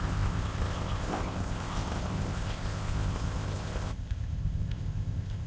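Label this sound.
car engine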